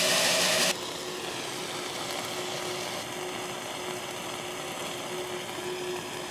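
Minced beef sizzling in a frying pan as its water content cooks off in steam, before it has started to brown. Loud for about the first second, then it cuts abruptly to a quieter, steady sizzle.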